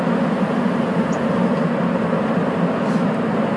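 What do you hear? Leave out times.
Sapporo Municipal Subway Tozai Line 8000 series train running steadily between stations, heard from inside the car: an even rumble of its rubber tyres on the track through the tunnel.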